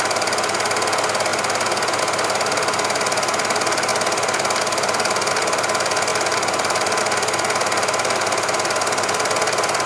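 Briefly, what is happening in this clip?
Steady, unchanging mechanical whirr with a fast, even clatter, typical of a cine film projector running. It does not follow the steam and locomotive action in the picture.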